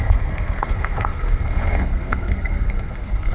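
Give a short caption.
Water sloshing and splashing around a camera at the surface.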